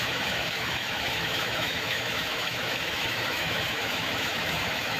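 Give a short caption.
Vertical band sawmill ripping lengthwise through a mahogany beam: the blade and machine give a steady, loud sawing noise that does not let up.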